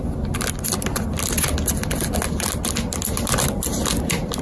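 Scissors snipping through a silvery foil bag wrapped around a plant pot, with the bag crinkling: a run of short, sharp snips and crackles starting about half a second in.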